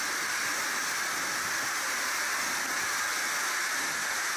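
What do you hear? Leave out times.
Air-driven cartridge spray gun spraying hybrid polyurea bed liner: a loud, steady hiss of compressed air atomizing the coating.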